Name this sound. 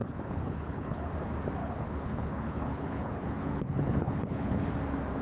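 fireworks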